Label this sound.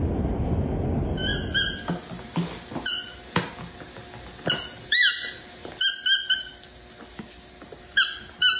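cockatoo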